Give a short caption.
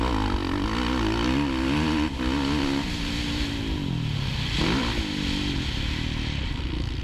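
Kawasaki KX450F's 450 cc single-cylinder four-stroke motocross engine at race pace, heard from a camera on the bike. It is loud throughout, its pitch climbing and dropping back again and again as the rider accelerates, shifts and rolls off into corners.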